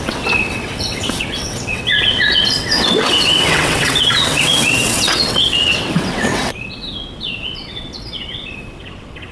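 Songbirds singing: repeated short, chirping phrases from several birds. In the middle a louder rushing noise swells and cuts off suddenly, after which the birdsong goes on more faintly.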